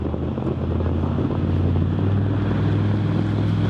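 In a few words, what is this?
harness race horses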